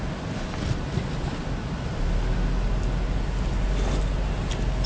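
A few light clicks and knocks from a folding bicycle being unfolded and assembled, over a low outdoor rumble of traffic that grows louder about two seconds in.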